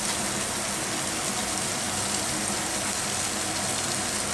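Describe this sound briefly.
Slabs of beef searing in a hot frying pan with a sprig of rosemary: a steady sizzle with a few faint crackles.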